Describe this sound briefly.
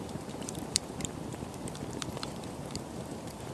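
Wood campfire crackling: scattered sharp pops and snaps from burning logs over a steady low rushing hiss.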